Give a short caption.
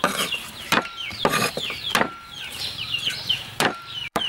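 Cleaver chopping garlic on a wooden chopping board: about a dozen separate strikes, each with a short ring.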